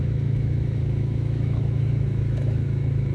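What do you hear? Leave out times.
Off-road vehicle engine running steadily while driving along a rough trail, with a couple of faint knocks or rattles.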